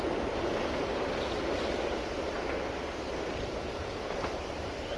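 Rumble of a train going away down the line, fading steadily.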